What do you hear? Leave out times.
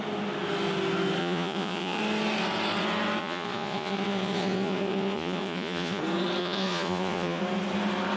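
Small hatchback stock car engines running hard on a dirt oval, a steady drone whose pitch rises and falls a little as the cars work through the turns.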